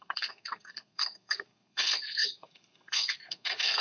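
Half-inch socket ratchet wrench working a clamp bolt loose: irregular metal clicking and scraping, busier and louder near the end.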